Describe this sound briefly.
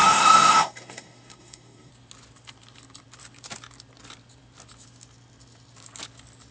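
Heat gun blowing hot air onto a laptop's cracked touchscreen glass to soften its adhesive.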